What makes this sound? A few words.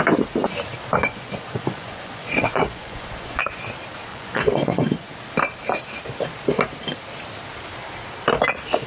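knocking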